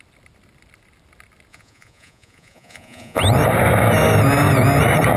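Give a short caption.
Electric RC boat motor and propeller running at speed, heard through an underwater GoPro: a loud rush of water with a high whine.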